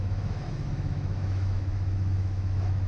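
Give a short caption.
Motor cruiser underway at cruising speed.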